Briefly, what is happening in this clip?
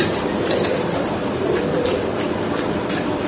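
Close-up eating sounds: chewing and the occasional crunch of crisp raj kachori shells being broken and bitten.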